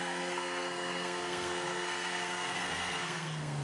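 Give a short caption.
Outboard motor on a river longboat running steadily.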